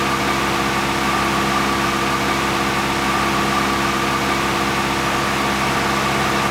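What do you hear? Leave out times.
Light aircraft engine droning steadily at a constant pitch, with a low even hum and no changes in speed.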